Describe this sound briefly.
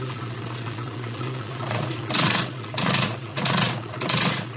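Atlas horizontal milling machine running with a steady motor hum.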